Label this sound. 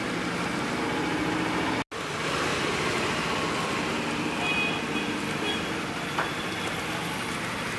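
traffic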